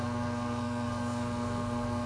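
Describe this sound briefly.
Steady electrical hum of substation transformers: a low buzz with many evenly spaced overtones.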